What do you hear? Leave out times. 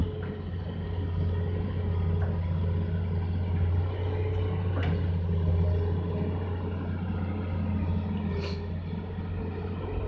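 Hitachi Zaxis 210 excavator's diesel engine running steadily under load, with a steady hydraulic whine over the low engine hum, while it digs mud.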